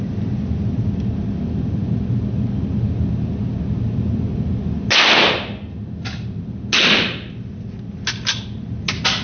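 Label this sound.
rifle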